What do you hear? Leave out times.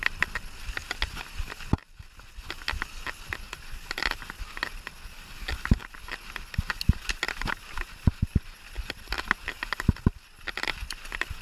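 Mountain bike being ridden over a rough trail: a low rumble of tyres on the ground, with the bike rattling and knocking in many sharp, irregular clatters.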